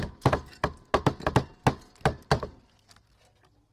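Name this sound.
cleaver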